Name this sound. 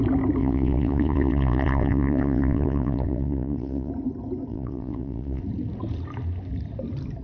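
water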